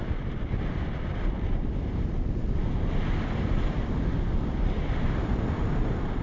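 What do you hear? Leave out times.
Airflow buffeting an action camera's microphone in flight under a tandem paraglider.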